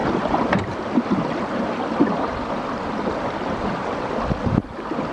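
Water rushing and lapping along the hull of a wooden flat-bottomed sailing boat (a futreau) under way, with wind buffeting the microphone. A steady noise, briefly dropping about four and a half seconds in.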